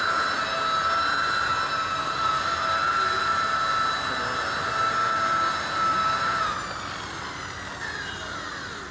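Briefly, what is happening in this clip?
Handheld electric rotary polisher running steadily with a high whine as its pad buffs a plastic headlight lens during headlight restoration.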